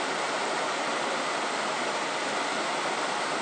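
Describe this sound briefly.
Stream water rushing steadily, an even unbroken wash of sound.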